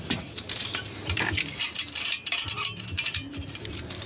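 Quick series of sharp clicks and light metallic clinks, densest from about one to three and a half seconds in, as a galvanised steel ratchet chimney bracket is picked up and handled.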